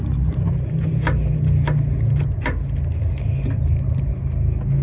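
A low steady rumble with three sharp plastic clicks, about a second, two seconds and nearly three seconds in, as a headlight-assembly retaining clip is worked into place by hand.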